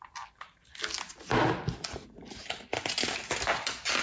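Hardcover picture book being handled and its pages turned, with papery rustling and crinkling and a thump about one and a half seconds in as the book comes down onto the wooden table.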